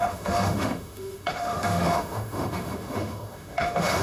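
Plastic slotted spoon scraping across a nonstick wok in about three strokes, scooping out cashews fried in a little oil.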